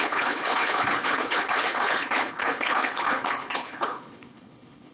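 Small audience applauding, a dense patter of hand claps that dies away about four seconds in.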